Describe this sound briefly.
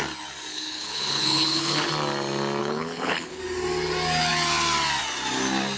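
Align T-Rex 600E electric RC helicopter flying aerobatics: the whine of its motor and rotor blades sweeps up and down in pitch again and again as it swoops past and changes speed.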